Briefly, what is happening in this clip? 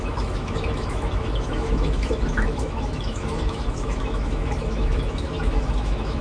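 Steady trickling and dripping of water from a reef aquarium's circulation, many small drips and splashes, over a faint steady hum.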